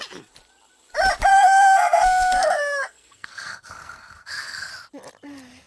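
A rooster crows once, a long cock-a-doodle-doo beginning about a second in and lasting nearly two seconds. It holds a steady pitch and falls off at the end.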